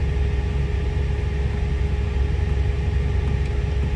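Diesel engine of a 2018 International semi truck idling, a steady low rumble heard from inside the cab, with a faint steady hum over it.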